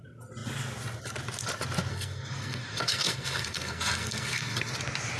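Cardboard toy box being handled and its end flap pulled open: rustling and scraping of the carton with many small clicks, and two sharp snaps about three seconds in.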